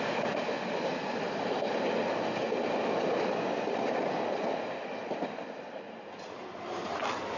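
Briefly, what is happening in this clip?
Diesel trains running through a small station.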